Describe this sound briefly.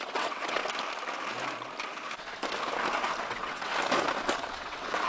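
Many snail shells clattering and clicking against one another and against metal and plastic basins as hands sort through them: a dense, continuous rattle.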